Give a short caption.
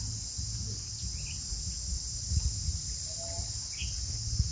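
Steady high-pitched drone of insects.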